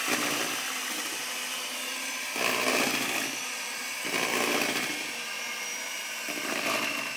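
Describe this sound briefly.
Electric hand mixer running.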